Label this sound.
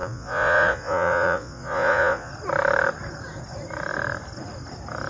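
frog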